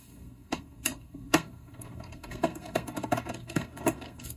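Small clicks and taps from a precision screwdriver and tiny screws being worked out of a laptop's plastic bottom panel. A few separate clicks come first, then a quick, irregular flurry of clicks.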